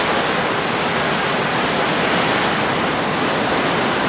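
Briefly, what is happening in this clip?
Steady roar of a storm-driven rough sea breaking in a gale: an even, unbroken hiss in which no single wave crash stands out.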